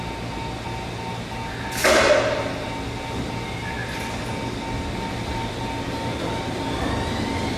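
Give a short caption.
JR 211 series electric train humming steadily at the platform.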